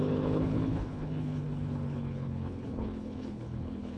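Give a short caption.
Aprilia Tuono 660's parallel-twin engine under way. Its pitch climbs several times as the bike accelerates and falls off between climbs as the throttle is closed.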